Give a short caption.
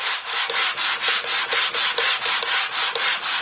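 Cast-iron sole of an old Record trying plane scraping back and forth on wet/dry abrasive paper, lapping the worn sole flat. A few light clicks.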